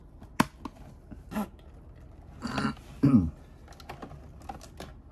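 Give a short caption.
Plastic zip ties being cut and pulled off.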